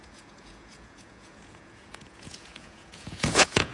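Low room tone with a few faint ticks, then two or three short, loud rustling noises about three and a half seconds in.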